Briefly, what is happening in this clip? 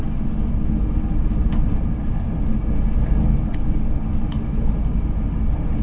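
Inside an East Coast Main Line express passenger coach running at speed: a loud, steady, deep rumble of wheels on the track, with a few short knocks now and then.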